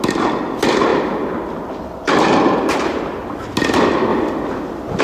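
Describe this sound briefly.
Tennis balls struck by rackets and bouncing on an indoor court during a baseline rally.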